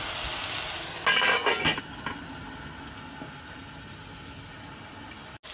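Chicken pieces sizzling in a stainless steel pot. About half a second in, a metal pot lid clatters and rings as it is set on, and the sizzling goes on more quietly under the lid.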